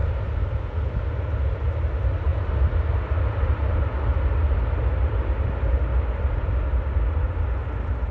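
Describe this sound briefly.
Jet engines of an Airbus A320 on its landing rollout: a steady low rumble with a fainter hum above it, slowly fading as the aircraft slows.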